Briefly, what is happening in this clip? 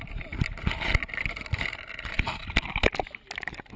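A GoPro in its waterproof housing going down into the sea on a line.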